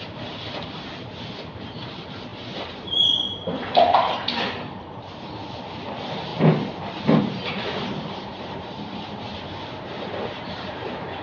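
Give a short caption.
Continuous scraping and rubbing of old wallpaper being stripped from a wall.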